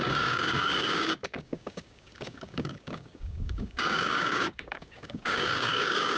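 Electric jigsaw cutting stringer notches into a plywood bulkhead, running in short bursts of about a second with brief pauses between cuts.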